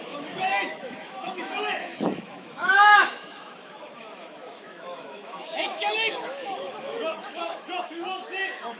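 Voices shouting and calling across a football pitch during play, with one loud drawn-out shout about two and a half seconds in and more calls near the middle. A single short thud comes just before the loud shout.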